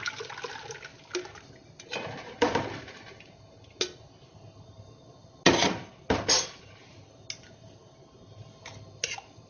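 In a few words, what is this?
china cap strainer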